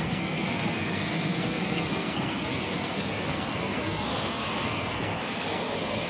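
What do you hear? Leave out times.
KTM tram car running along street tracks toward the listener.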